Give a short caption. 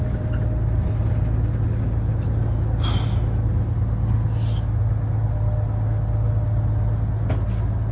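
Interior of a 1975 AM General city bus under way.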